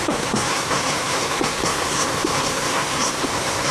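Marker pen writing on a whiteboard: faint high squeaks of the felt tip on the board, with a few light taps as letters are started.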